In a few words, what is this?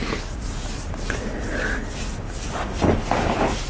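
paintbrush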